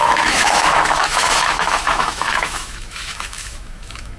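Small crunchy Baby Star ramen snack balls poured from a foil-lined snack bag, pattering and clicking onto a plate while the bag crinkles. The pouring lasts about three and a half seconds, with a few last faint ticks after it.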